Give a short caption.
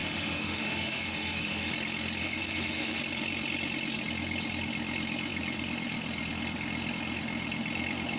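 Dodge SRT Viper's 8.4-litre V10 starting: a brief crank and a quick rising flare in revs, settling into a steady idle.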